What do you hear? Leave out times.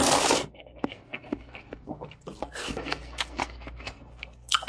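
Close-miked eating sounds: about four long, loud slurps of thin wheat noodles in anchovy broth, with steady wet chewing and crunching in between.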